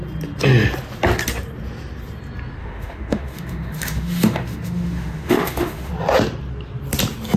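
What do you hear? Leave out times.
Fingernail picking and peeling the seal stickers off a smartwatch's cardboard box, with irregular sharp clicks, scratches and taps as the box is handled.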